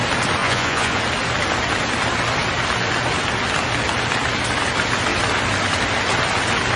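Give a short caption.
Steady, even rain falling.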